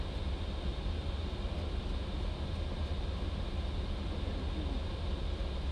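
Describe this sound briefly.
Steady flight-deck noise of an Airbus A320 in flight: a low rumble under an even rush of air, with a faint high whine.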